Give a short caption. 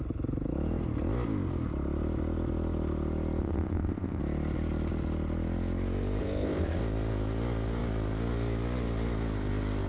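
Single-cylinder Honda CRF dirt bike engine running at low speed.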